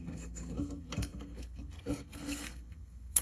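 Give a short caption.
Heavy metal curb chain being handled: links sliding and rubbing against each other.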